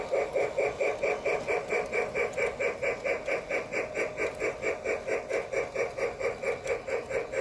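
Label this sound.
toy train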